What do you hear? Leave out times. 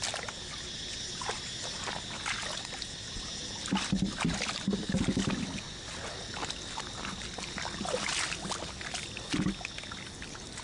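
Bare hands splashing and sloshing through shallow muddy water in a flooded rice paddy, groping for fish, in irregular bouts of splashes. A steady high-pitched chirring runs underneath.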